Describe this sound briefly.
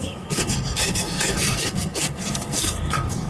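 Scissors snipping slits into a paper pattern strip, and the paper rubbing and rustling on the table as it is handled and pressed flat: an irregular string of short snips and scrapes.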